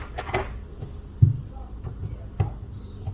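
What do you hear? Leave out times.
Small sharp clicks and taps of hand tools working on a smartphone.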